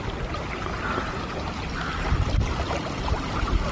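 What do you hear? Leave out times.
River water lapping and trickling quietly around a canoe.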